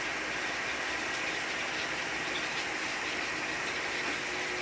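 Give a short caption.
Fishing-boat machinery running steadily.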